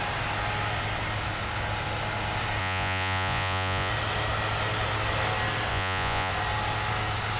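Steady outdoor background noise: a constant low hum under an even hiss, unchanging throughout.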